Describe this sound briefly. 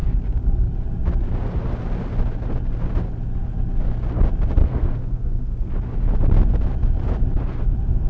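Wind buffeting the microphone of a camera mounted on a moving motorcycle, with the motorcycle's engine droning steadily underneath.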